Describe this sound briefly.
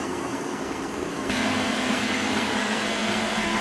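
VANiGO robot vacuum running.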